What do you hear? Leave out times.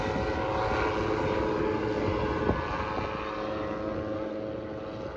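SeaRey LSX amphibious light aircraft's engine and pusher propeller climbing out after takeoff and flying past.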